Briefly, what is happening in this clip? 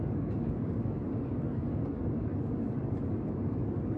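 Steady cabin noise of an airliner in flight: the even, low roar of the engines and rushing air as heard from inside the passenger cabin.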